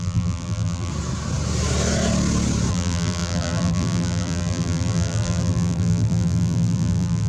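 Motor vehicle engine running and passing by: a low steady hum that swells about one and a half seconds in and shifts in pitch near the end.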